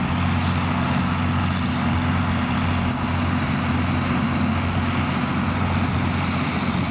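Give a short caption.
County 1454 tractor's diesel engine running steadily under heavy load as it pulls an eight-furrow push-pull plough through the ground.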